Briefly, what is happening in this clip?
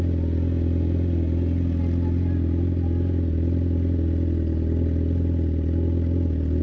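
Sport bike engine through a straight-pipe exhaust with no muffler, loud and holding a steady note for most of the time.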